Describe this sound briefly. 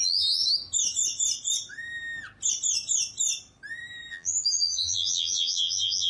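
A caged tledekan gunung (hill blue flycatcher) singing hard: a long run of varied, rapid phrases of trills, chirps and whistled glides, full of mimicked fill, broken by short pauses.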